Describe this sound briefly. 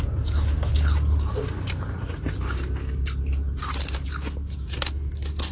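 Close-miked crunching and chewing of shaved ice in the mouth.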